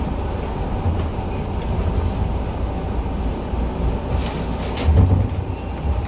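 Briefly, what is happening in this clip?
Enshu Railway 2000 series electric train, heard from inside at the front, rolling slowly into its terminus platform.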